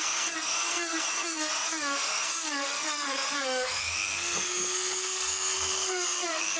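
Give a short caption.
Dremel rotary tool with a sanding bit grinding a plastic car bumper: its high whine dips in pitch with each short stroke as the bit is pressed into the plastic.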